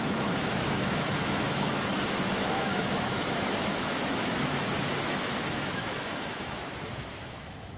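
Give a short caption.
A steady, loud rushing hiss like running water fills the scene as an Alstom Citadis tram moves slowly past.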